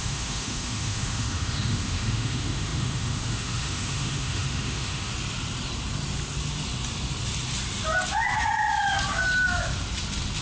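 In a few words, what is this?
rooster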